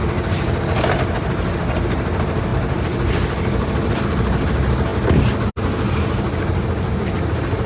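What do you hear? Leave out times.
Steady low hum of engines and machinery in a container yard, with a few sharp knocks.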